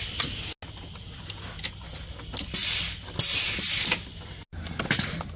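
Hands handling the metal chassis, steering and suspension parts of a side-by-side UTV: short rubbing hisses and light clicks and knocks, several times over.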